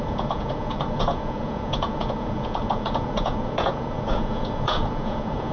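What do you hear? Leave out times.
Typing on a computer keyboard: quick, irregular key clicks.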